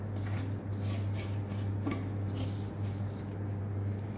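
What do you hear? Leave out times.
Crumbly semolina dough tipped from a steel bowl onto a plastic-lined baking tray and pressed out by gloved hands: soft scrapes, rustles and a few small knocks.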